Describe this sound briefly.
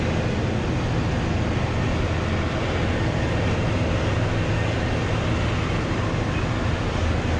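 Hino 500 truck's diesel engine running steadily, heard from inside the cab over road and wind noise.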